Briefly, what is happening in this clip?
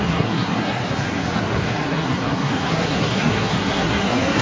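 Jet engines of a four-engine UPS Boeing 747 freighter landing.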